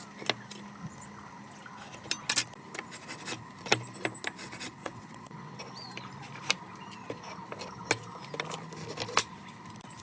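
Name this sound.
hand saw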